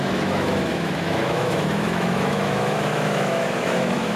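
Engine of a lifted Polaris Ranger side-by-side running under throttle as it pulls away through mud, its pitch rising and falling.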